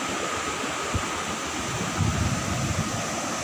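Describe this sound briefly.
Water of a rocky stream running steadily over boulders.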